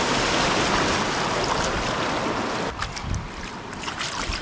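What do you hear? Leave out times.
Whitewater rushing around a kayak running a rapid, with wind buffeting the action camera's microphone.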